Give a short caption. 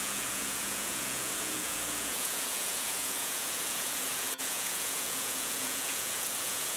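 Heavy downpour: a steady, dense hiss of rain.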